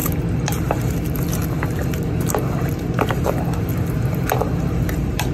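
A spoon stirring rice, broth and vegetables in a crock pot: soft wet squishing broken by sharp clicks of the spoon against the pot, the loudest about 2.5 and 4.5 seconds in.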